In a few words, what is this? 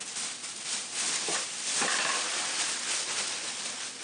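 fabric rustling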